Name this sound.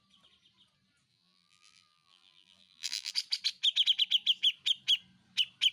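bulbul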